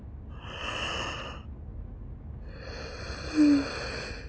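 A woman breathing drowsily: a breath in about half a second in, then a longer sighing breath out from about three seconds in, with a brief soft voiced note in the middle of it.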